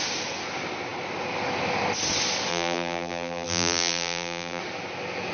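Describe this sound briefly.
DIN rail roll forming machine running with a steady mechanical hum.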